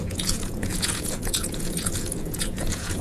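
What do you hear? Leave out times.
Close-miked wet chewing and lip-smacking of a person eating rice mixed with mashed eggplant (brinjal bhorta) by hand, with a rapid stream of small clicks and squelches.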